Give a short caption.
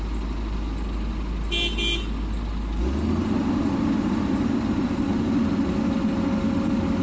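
Komatsu PC200 amphibious excavator's diesel engine idling.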